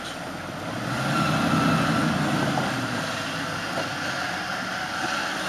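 Jeep engine running while its front winch pulls on a taut cable, a steady high whine over the engine rumble; the sound grows louder about half a second in and then holds steady.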